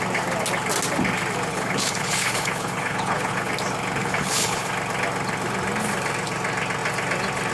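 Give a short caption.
Pickup truck engine idling with a steady low hum.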